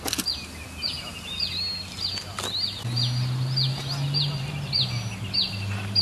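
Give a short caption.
Outdoor ambience of birds calling: short repeated chirps, later a few falling whistled calls, over a low background noise.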